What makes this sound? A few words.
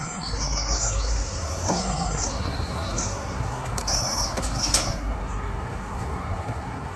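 songbird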